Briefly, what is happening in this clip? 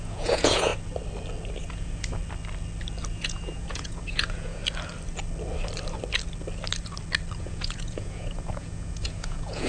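Close-miked chewing and wet mouth sounds of soft vegetable khichuri eaten by hand.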